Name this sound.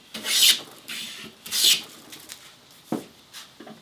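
hand plane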